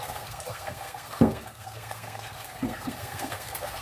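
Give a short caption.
Kitchen faucet running water into a stainless-steel sink during dishwashing, with scattered sharp clinks and knocks of dishes and pans being handled.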